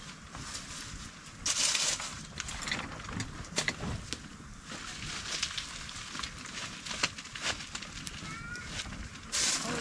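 Open wood fire crackling under a cooking pot, with scattered clicks and clinks of cookware being handled and louder rustling bursts about one and a half seconds in and near the end.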